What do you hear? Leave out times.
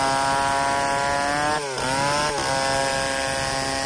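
Stihl 070 two-stroke chainsaw ripping lengthwise along a log in a freehand milling cut.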